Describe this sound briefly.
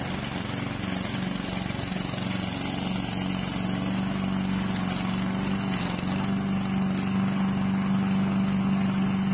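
Four-stroke petrol engine of a tracked remote-control mower running steadily under load as it crawls and cuts, with a strong, even hum.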